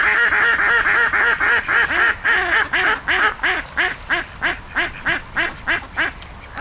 Avenue Alexandre de Lavergne, Merville-Franceville-Plage, France - Ducks
Ducks at Merville-Franceville-Plage, Zoom H6